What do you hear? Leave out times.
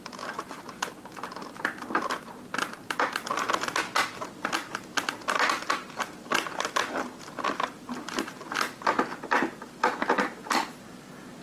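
Hands and a screwdriver working at a polystyrene foam box, with rubbing, scraping and clicking of the foam. A dense run of scrapes and clicks comes first.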